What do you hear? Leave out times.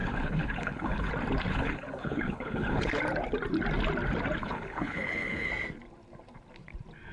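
Scuba diver's breathing heard underwater: the regulator's hiss and bursts of exhaled bubbles, with a few brief pauses.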